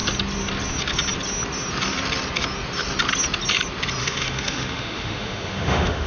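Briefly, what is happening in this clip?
Indian white-eyes at the nest chirping.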